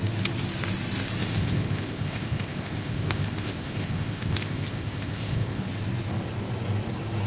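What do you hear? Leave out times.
Shrimp and its juices sizzling steadily on a hot steel teppanyaki griddle.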